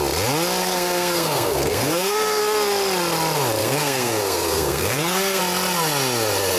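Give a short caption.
Gas chainsaw cutting pine limbs.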